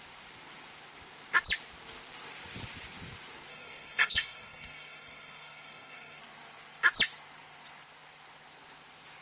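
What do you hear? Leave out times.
Young marmot calling.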